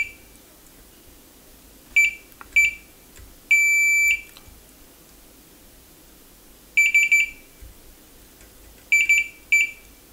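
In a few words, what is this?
multimeter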